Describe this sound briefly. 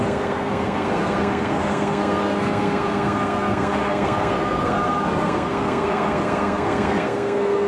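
Hydraulic open-die forging press and manipulator working a red-hot steel shaft: a loud, steady machinery drone with a low hum and a higher whine that fade and come back. There are no hammer blows.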